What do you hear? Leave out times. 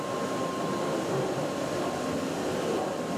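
Northwood 138EDS three-axis CNC stone machining center running, its head travelling along the gantry bridge: a loud, steady machine rush with a constant high whine.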